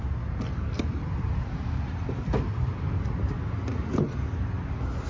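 A car door opened, then a Tesla Supercharger connector pushed into a Tesla Model Y's charge port, seating with a sharp thump about three and a half seconds in. A few lighter clicks and knocks come before it, over a steady low rumble.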